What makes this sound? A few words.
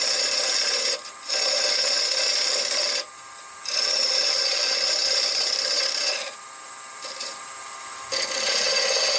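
wood lathe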